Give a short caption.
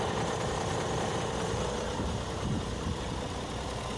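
Scania G450's 13-litre six-cylinder diesel idling steadily.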